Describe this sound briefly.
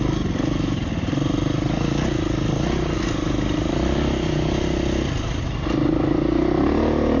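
Dirt bike engine running under the rider's changing throttle as it is ridden over a rough dirt trail.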